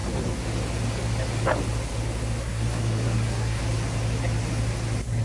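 A fast boat's engines running with a steady low drone, over the rushing wash of the wake. The sound breaks off briefly about five seconds in and resumes a little louder.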